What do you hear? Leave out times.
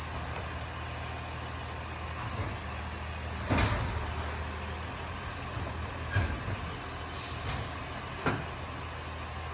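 Automated side-loader garbage truck's diesel engine running steadily.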